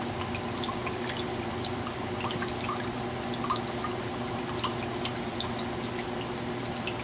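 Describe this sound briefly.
Tabletop rock fountain: water trickling over craggy rock into a small pool, with many small, irregular drips, over a faint steady hum.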